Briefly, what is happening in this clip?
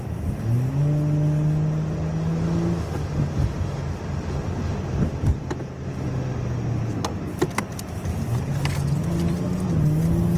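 Car engine heard from inside the cabin while driving, its note rising in several steps as the car picks up speed, with steady stretches between.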